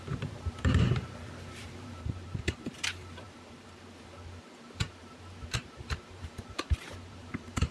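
Scattered metallic clicks and taps as long-nose pliers hook the shoe springs back onto a GY6 150 centrifugal clutch, the loudest about a second in, then single clicks every second or so.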